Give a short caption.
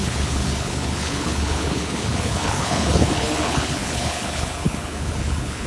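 Mazda MX-5 roadster idling, a low steady hum under a constant hiss of wind on the microphone.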